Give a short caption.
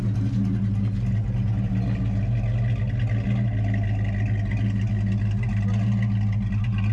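A car engine running steadily at idle, a low even drone that holds one pitch throughout.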